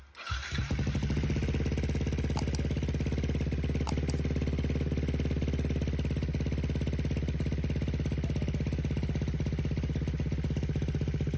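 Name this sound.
motorcycle exhaust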